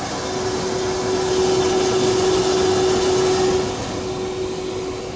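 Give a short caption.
Electric inflatable blower, a small 220 V centrifugal air-model fan, running steadily and keeping an inflatable tent pumped up.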